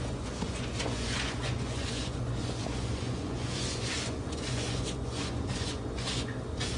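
Disposable cleaning wipe rubbed back and forth over a glass-ceramic cooktop, wiping off oil and food debris: a run of irregular swishing strokes, about two a second, over a steady low hum.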